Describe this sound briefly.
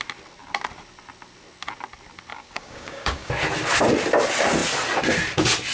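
Hard objects being handled on a desk, clinking and clattering against each other in three uneven bursts, with scattered small clicks in between.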